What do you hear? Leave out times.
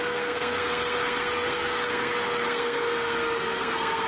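AC Infinity Cloudline S8 8-inch inline duct fan running: a steady rush of air with a hum.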